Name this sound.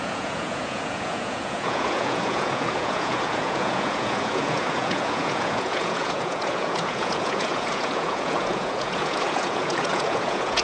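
stream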